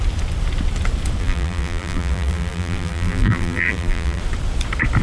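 Underwater ambience: a steady low rumble of water against the microphone, with two sharp knocks about three and a half and five seconds in, the second louder.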